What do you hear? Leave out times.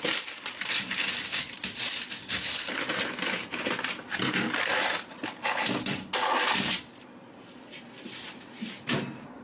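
Kitchen prep sounds: a flurry of clattering and knocks.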